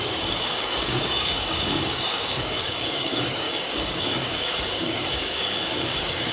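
Electric hand mixer switched on and running with its beaters in thick brownie batter while chopped nuts are mixed in: a steady high motor whine over a rough, scraping noise.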